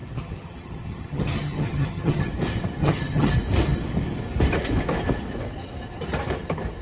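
Hiroden streetcar running past, its wheels clacking over the track. The clacks begin about a second in as it gets louder, in a quick irregular string.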